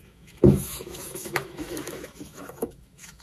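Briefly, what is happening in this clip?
Pages of a ring-binder parts folder being handled and turned.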